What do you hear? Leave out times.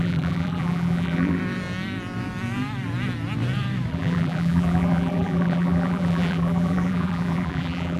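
Several motocross bike engines revving and passing on the track. Their overlapping pitches rise and fall as the riders open and close the throttle.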